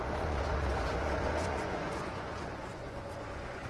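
Low, steady rumble of a motor vehicle's engine, which cuts off abruptly about two seconds in, leaving a faint outdoor hush.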